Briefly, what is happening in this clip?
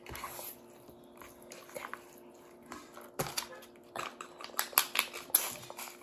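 Close-up eating sounds.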